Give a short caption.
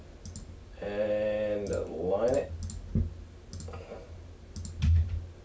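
Scattered clicks of a computer mouse and keyboard while a spreadsheet is being edited, some with a dull knock on the desk, and a few short bits of quiet talk in between.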